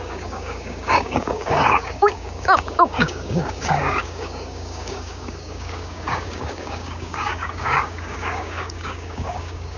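Dogs at play: a German Shepherd puppy and a bigger dog tussling, with a quick run of short barks about two seconds in and softer scattered vocal sounds later.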